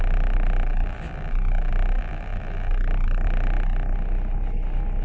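A vehicle engine idling, heard from inside the cab: a steady low rumble that dips briefly twice.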